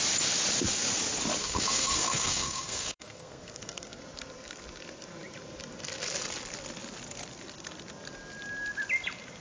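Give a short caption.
Close rustling of leafy undergrowth and dwarf bamboo against the microphone.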